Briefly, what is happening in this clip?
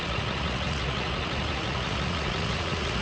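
Heavy diesel machinery running steadily with a deep, even low rumble, from a long-reach excavator at work beside a dump truck.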